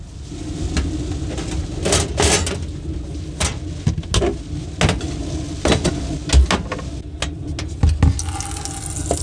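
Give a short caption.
Dishes washed by hand in a stainless steel sink: a steel saucepan and a glass bowl knock and clink against the sink among splashing water, and a dish brush scrubs.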